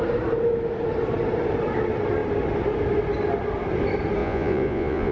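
MTR SP1900 electric multiple unit running alongside the platform: wheel-on-rail rumble under a steady traction-motor whine that falls slowly in pitch as the train moves along.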